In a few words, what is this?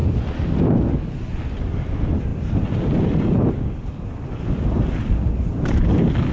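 wind noise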